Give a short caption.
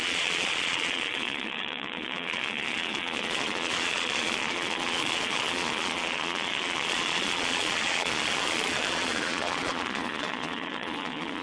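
Loud, steady noise of rain and nearby road traffic.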